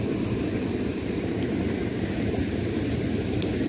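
Wind rumbling steadily on the microphone, with two faint clicks near the end.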